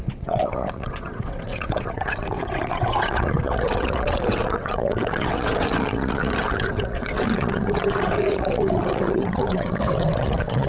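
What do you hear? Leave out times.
Water heard through an underwater camera.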